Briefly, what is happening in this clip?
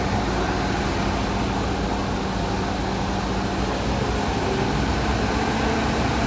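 City street traffic noise.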